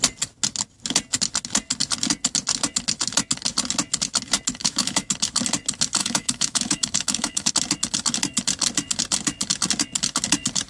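Seat belt latch plate snapped in and out of its buckle over and over, a fast run of sharp plastic-and-metal clicks with a brief pause about half a second in. The belt is being buckled and unbuckled about 20 times in quick succession to switch off the seat belt warning chime.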